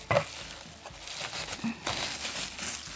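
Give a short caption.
Bubble wrap rustling and crinkling as it is pulled aside.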